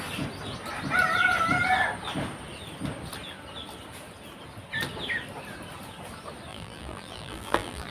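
A rooster crowing twice, once about a second in and again near the end, each crow lasting about a second. Soft eating sounds lie underneath: chewing and a hand mixing rice and curry.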